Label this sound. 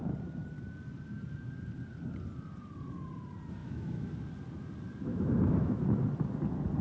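thunder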